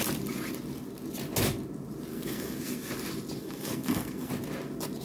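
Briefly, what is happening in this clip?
Paper being handled: rustling and crinkling with scattered sharp taps and knocks.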